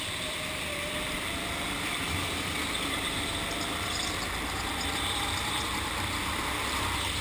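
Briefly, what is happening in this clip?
Go-kart driven around a track: its motor note rises and falls again and again with speed through the corners, over a steady rush of noise.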